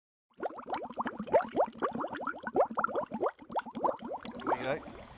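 A rapid string of bubbly plops, each a quick rising blip, starting about half a second in and thinning out near the end.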